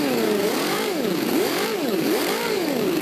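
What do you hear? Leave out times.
Homemade four-stroke V8 model engine with rotary valves running, its pitch rising and falling again and again as it is revved up and down in quick blips.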